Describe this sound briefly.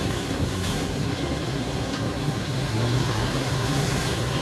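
Diesel coach engine running.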